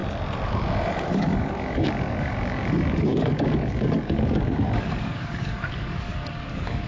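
Wind buffeting the microphone in a steady low rumble, with scattered plastic knocks and clatters, busiest in the first half, as a cooler lid and a bait bucket lid are opened and handled.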